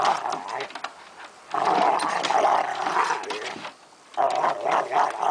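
Two dogs, a flat-coated retriever and a shepherd/retriever/pit mix, growling at each other while play-fighting, with snaps of the jaws. The sound comes in three bouts, with short pauses about one and a half seconds in and about three and a half seconds in.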